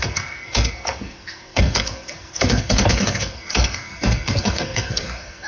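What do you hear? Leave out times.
Typing on a computer keyboard: bursts of quick keystrokes with short pauses between them.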